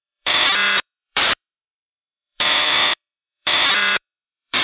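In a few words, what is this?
static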